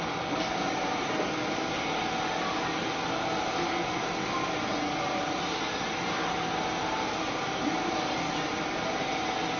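Steady room-ventilation hum with one steady mid-pitched tone running through it.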